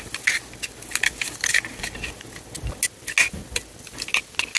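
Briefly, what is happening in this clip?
Irregular small clicks and taps of plastic parts being handled: the opened casing, circuit board and button sheet of a Logitech Harmony remote, with a small screwdriver.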